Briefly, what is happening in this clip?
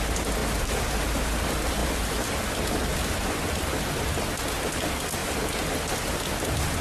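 Steady rain falling on hard surfaces, with scattered sharp drip clicks standing out.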